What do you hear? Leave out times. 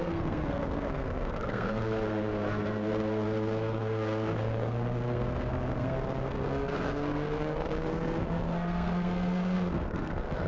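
Racing kart engine heard from onboard at full throttle.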